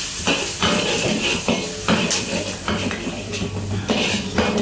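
Stainless steel wok spatula scraping and knocking against a black wok as diced onion is stir-fried in oil, about two strokes a second, over a steady sizzle.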